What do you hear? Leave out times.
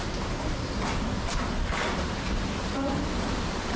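Footsteps on a rocky tunnel floor over the steady rush of a gorge stream and waterfall.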